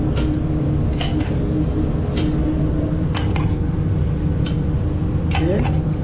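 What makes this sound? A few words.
spray gun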